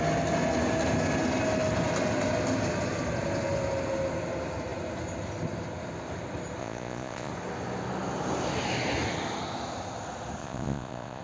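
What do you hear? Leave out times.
Ludmila-class BR 231 diesel locomotive running light and pulling away under power.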